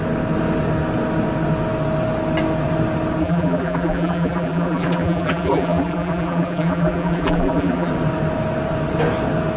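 Steady machine hum of commercial kitchen equipment, with a few light clicks around the middle.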